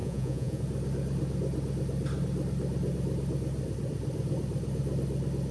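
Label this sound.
car engine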